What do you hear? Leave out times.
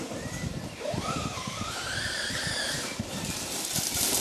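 The brushless motor and drivetrain of an FG Marder RC buggy (Tenshock 501S on 6S) whine as the car speeds up and slows, the pitch rising and falling over and over, with tyre and ground noise beneath.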